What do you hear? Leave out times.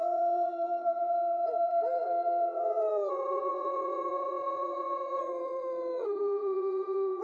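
Wolf howling.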